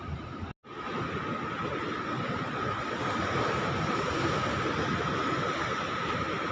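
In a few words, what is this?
surf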